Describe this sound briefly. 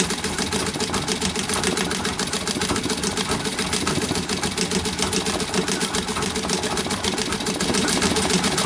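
Vintage treadle sewing machine running steadily, its needle going up and down in a rapid, even ticking rhythm as it sews a straight stitch through hooped fabric.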